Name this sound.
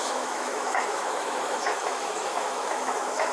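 clicks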